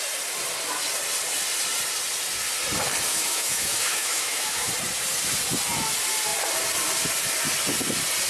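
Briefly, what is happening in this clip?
Steam locomotive Er797-86 arriving slowly, its steam hissing steadily and growing louder as it approaches, with a few low thumps from the running gear.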